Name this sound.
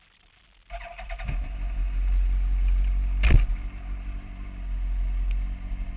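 motorcycle engine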